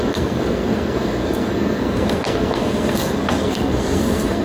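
Crinkling and crackling of an MRE ration pouch being picked at and peeled open by hand: a scatter of short, sharp crackles and ticks over faint room noise.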